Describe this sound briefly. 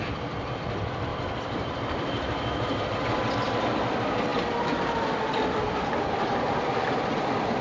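Diesel switcher locomotive running light, its engine and wheels growing louder as it rolls up to and past the camera.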